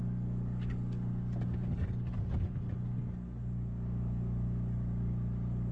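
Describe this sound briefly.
Steady drone of a small engine-driven generator powering the boat's LED flood lights.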